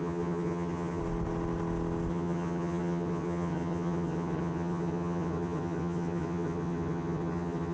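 Mercury 60 outboard motor running at a steady cruising speed under way, a constant even engine note with a low rushing noise beneath it.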